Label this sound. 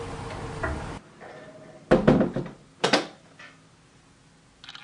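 handling noise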